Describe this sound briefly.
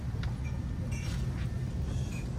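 Steady low hum inside a parked Airbus A330-300 airliner cabin, broken by a few sharp clicks and knocks, the first as the folding tray table is laid flat.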